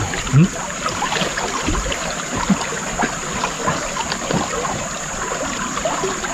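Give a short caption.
Steady trickle of a nearby stream under a constant high-pitched hum.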